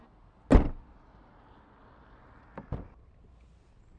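Audi Q3's tailgate pulled down and slammed shut: one loud, sharp thud a little under a second in. Two softer clicks follow near three seconds.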